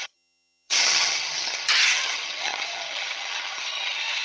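New Year's fireworks: a steady hiss and crackle of fireworks going off, with one sharp, loud bang about two seconds in and voices calling out near the end. The sound drops out completely for a moment just after the start.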